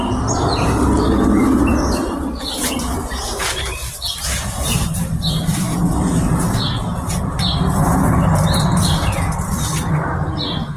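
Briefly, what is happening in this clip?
Small birds chirping repeatedly in short high calls, over a steady low rumble.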